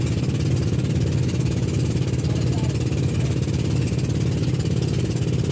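Boat engine running at a steady speed, loud and close, with a fast, even chug.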